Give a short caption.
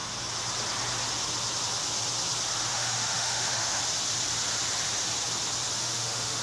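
Steady road traffic noise under a low, even hum.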